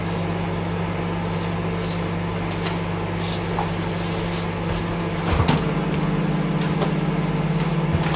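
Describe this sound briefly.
Microwave oven running with a steady low hum.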